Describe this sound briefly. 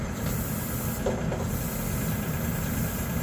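Steady low hum with a hiss from background machinery.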